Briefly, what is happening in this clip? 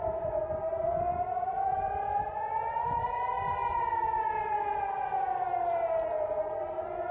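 Civil-defence air-raid siren wailing.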